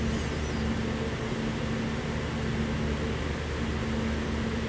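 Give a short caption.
Steady low hum and hiss of room tone inside the trailer.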